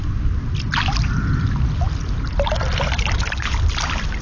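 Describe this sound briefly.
Water splashing and trickling in irregular bursts, with a few short bird calls behind it.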